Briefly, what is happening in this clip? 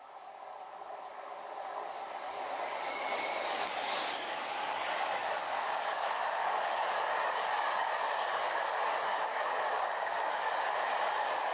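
Diesel-hauled passenger train, Class 57 locomotive 57307 and Class 47 locomotive 47841 with a rake of coaches, passing through a station.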